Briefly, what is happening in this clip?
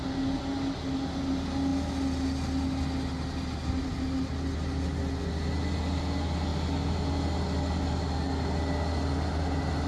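A John Deere 9800i forage harvester and the tractor hauling alongside it run steadily as the harvester chops maize, giving a continuous heavy machine drone with a held steady hum.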